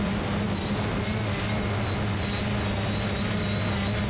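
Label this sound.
drone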